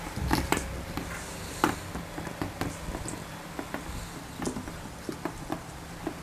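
Pond slider turtles' claws clicking and scraping irregularly as they crawl over tiles in a dry plastic tub, with a few dull low thumps near the end.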